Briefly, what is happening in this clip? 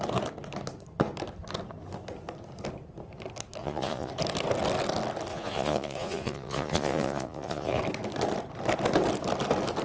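Plastic Kurkure snack packets crinkling and crackling in quick, irregular bursts as they are bitten, gripped and tugged with the teeth to tear them open.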